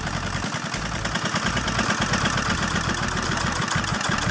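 Dongfeng S195 single-cylinder diesel engine running steadily after its rebuild, with a rapid, even knocking beat.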